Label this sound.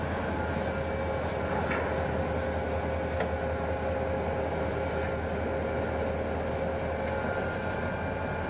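train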